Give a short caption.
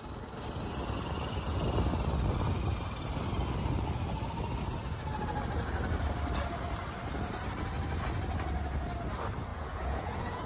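Kenworth T800 CNG day-cab semi tractor driving up and slowing to a stop close by, its natural-gas engine running.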